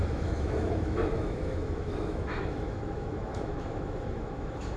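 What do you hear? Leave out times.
Elevated metro train running, heard from inside the carriage.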